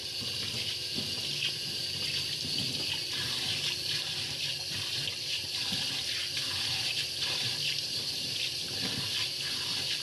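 A kitchen tap running steadily into a stainless steel sink, with water splashing as a hand rinses soap off a forearm.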